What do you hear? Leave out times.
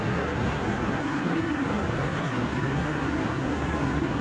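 Tracked rice combine harvester (Bimo 102) running steadily as it crawls along on its crawler tracks.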